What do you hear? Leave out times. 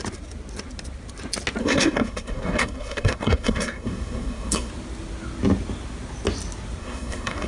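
Scattered small clicks and taps of tweezers and a soldering iron against an LED circuit board and tabletop while surface-mount LEDs are being desoldered and replaced; irregular, a few louder than the rest.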